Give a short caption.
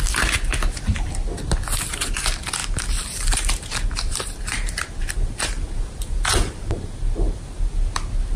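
Soft modelling clay being peeled out of a plastic palette and torn and squeezed by fingers, giving irregular, fairly quiet crackling, tearing and sticky clicks.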